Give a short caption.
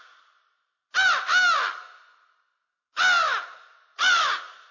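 An animal's meow-like calls.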